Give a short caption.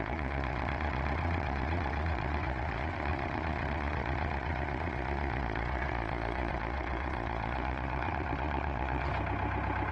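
Belarus 510 tractor's diesel engine running steadily as the tractor manoeuvres with its front loader.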